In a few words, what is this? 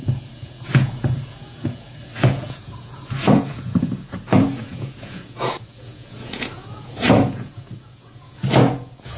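tap water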